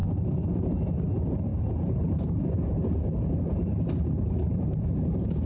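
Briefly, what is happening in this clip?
Airbus A321's jet engines spooling up to takeoff thrust, heard from inside the cabin.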